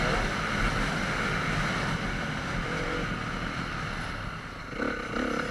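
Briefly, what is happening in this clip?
Motocross bike engine revving hard and backing off again and again as it is ridden over a dirt track, its pitch climbing and falling with each burst of throttle.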